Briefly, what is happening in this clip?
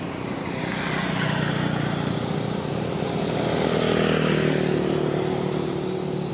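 Road traffic passing.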